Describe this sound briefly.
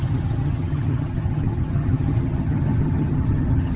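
Large car ferry's engines running with a deep steady drone as the vessel pulls away from the dock, slowly growing louder.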